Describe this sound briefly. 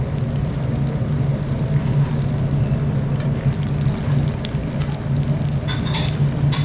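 Dumplings shallow-frying in hot oil in a steel pan, sizzling steadily.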